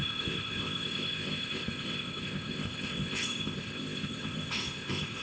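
Freight train of container wagons and boxcars rolling through a level crossing, its wheels rumbling steadily on the rails with brief hissing surges about three and four and a half seconds in. Over it the crossing's electric warning bell rings on without a break.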